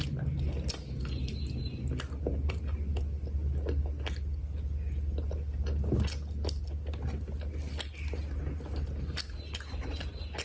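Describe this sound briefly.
Close-miked eating by hand: chewing and biting of chicken curry and rice, with many short wet clicks as fingers mix rice and curry on the plate, over a steady low hum.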